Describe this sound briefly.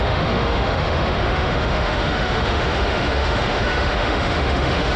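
Turkish Cargo Airbus A330 freighter's twin jet engines spooling up for takeoff.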